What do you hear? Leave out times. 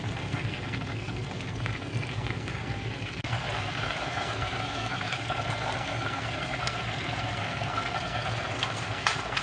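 Whole chicken deep-frying in a pot of hot oil, a steady sizzling and bubbling over a low steady hum.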